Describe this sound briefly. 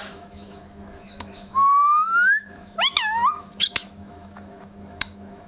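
Indian ringneck parakeet calling.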